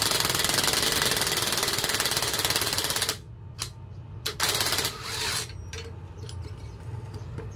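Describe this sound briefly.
Impact wrench hammering on the threaded rod of a screw-type coil spring compressor, turning it to compress or release a strut's coil spring.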